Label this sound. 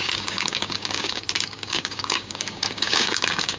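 plastic bag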